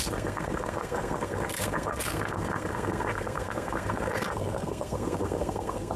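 Pot bubbling and simmering on a hob, a steady crackling hiss with many small pops. A few sharper clicks come near the start and again around one and a half and four seconds in.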